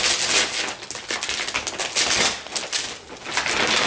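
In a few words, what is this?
plastic bag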